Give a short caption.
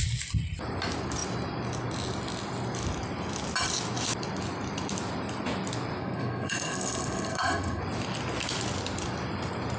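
A metal spoon and dishes clinking: a handful of sharp clinks against the glass baking dish and ceramic plate as a portion is served.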